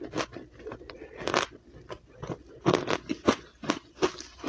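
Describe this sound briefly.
Close-up crunching and chewing of powdery blended matcha ice: rapid crisp crunches in dense runs, one mouthful after another.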